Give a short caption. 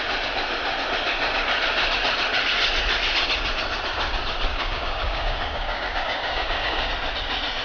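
Steam locomotive hauling a train of coaches past, working steadily with its exhaust beats and the running of the coaches on the rails, continuous throughout.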